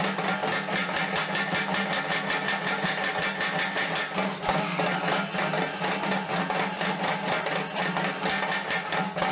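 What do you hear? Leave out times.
Small homemade anvil-mounted power hammer (a Hardy Hammer) striking rapidly and evenly, its dies hammering a red-hot steel bar as tong jaws are forged.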